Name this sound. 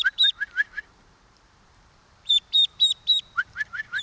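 duckling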